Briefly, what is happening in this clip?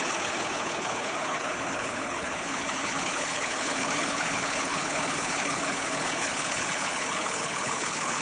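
Case Maxxum MX170 tractor's six-cylinder Cummins diesel idling steadily.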